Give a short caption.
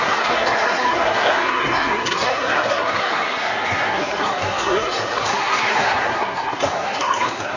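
Basketball game sound in an arena: a basketball dribbled on the hardwood court amid steady crowd chatter and players' voices.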